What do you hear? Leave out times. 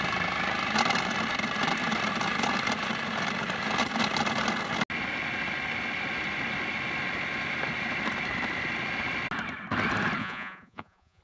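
Electric food processor running steadily, its blade mincing boiled cuttlefish pieces.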